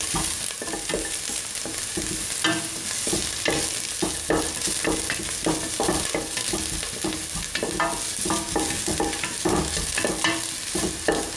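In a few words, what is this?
frying pan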